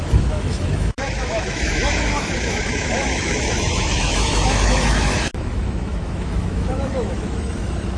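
Outdoor street noise: steady low rumble of traffic with indistinct voices of people nearby, cut off twice for an instant where the footage is edited.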